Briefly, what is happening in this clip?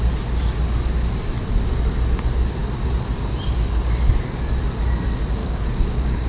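Steady, high-pitched chirring of insects, unbroken throughout, over a faint low rumble.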